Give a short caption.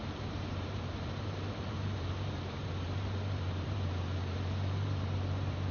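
Steady low hum of motor vehicle engines idling with traffic noise around them.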